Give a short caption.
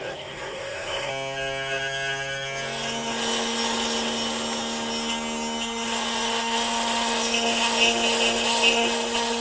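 Foredom flex-shaft rotary tool running with a small cutter, grinding a relief pocket into the inside of a knife handle scale for the liner lock bar.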